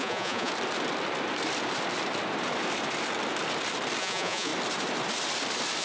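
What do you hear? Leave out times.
Steady rush of a fast river.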